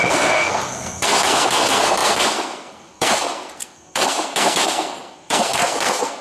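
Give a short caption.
Pistol gunfire on a practical-shooting stage: rapid strings of shots with short pauses between them, each string trailing off in echo.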